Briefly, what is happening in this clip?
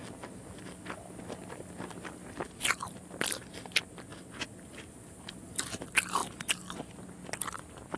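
Close-miked eating of rice, fish and raw onion by hand: many sharp, irregular crunches from biting and chewing crisp food. The crunches come in quick clusters with short gaps between them.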